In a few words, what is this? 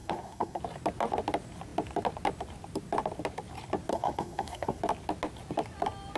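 spoon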